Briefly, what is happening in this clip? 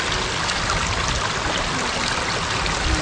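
Shallow stream running steadily over stones, with small splashes from fish being cleaned by hand in the water.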